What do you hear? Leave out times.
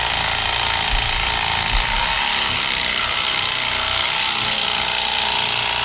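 Electric fillet knife running steadily as its serrated blades cut along a striped bass.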